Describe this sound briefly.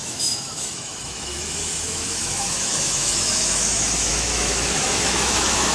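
A city bus passing close by.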